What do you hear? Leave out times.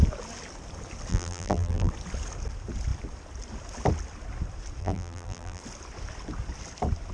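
Kayak being paddled on open sea.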